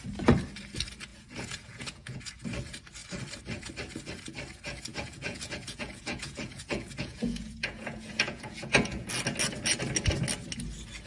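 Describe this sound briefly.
Hand ratchet with a 19 mm socket clicking rapidly as the rear brake caliper bracket bolts are backed out.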